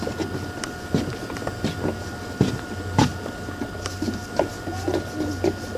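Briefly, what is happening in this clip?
Footsteps of several people walking on a wooden boardwalk: irregular knocks and taps, with no steady rhythm.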